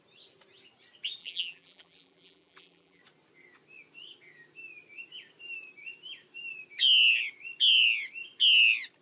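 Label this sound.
hwamei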